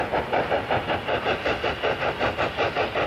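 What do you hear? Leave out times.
Southern Railway Q class 0-6-0 steam locomotive working a goods train, its exhaust chuffing in a rapid, even beat with steam hiss, growing louder as it draws nearer.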